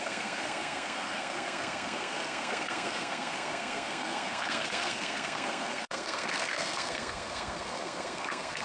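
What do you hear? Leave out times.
Shallow rocky stream running steadily, with several short splashes from hands working in the water.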